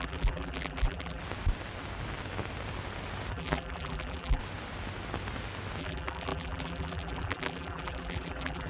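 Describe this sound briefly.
Steady hiss and low hum of an old 1930s film soundtrack, with occasional faint crackles and pops scattered through it.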